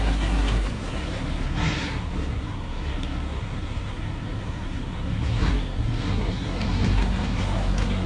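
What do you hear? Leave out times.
Sherp amphibious ATV's diesel engine working under load as the machine wades through water, its big tyres churning and splashing.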